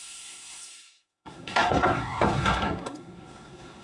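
A faint steady whir from the miter saw after cutting the hickory board, which stops abruptly about a second in. Then a quick series of loud wooden knocks and clatters as the cut hickory pieces are moved and set down, loudest about two seconds in.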